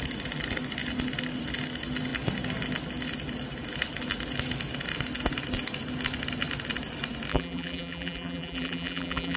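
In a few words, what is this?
welding arc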